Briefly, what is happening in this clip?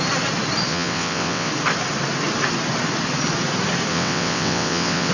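Steady buzzing hum of insects outdoors, with a few faint clicks.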